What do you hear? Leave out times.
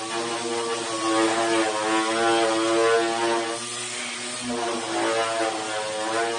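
Pneumatic orbital sander whining as it sands body filler with 60-grit paper. Its pitch wavers as it is pressed into the work.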